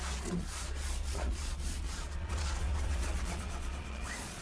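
Bookbinder's bone folder rubbed firmly along book cloth at the edge of a board, a series of short rubbing strokes that press the cloth down and crease it over the edge.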